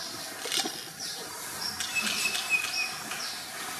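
Birds chirping in the background: short, high, falling calls repeated every half second or so, with one thin, longer whistle-like note about two seconds in.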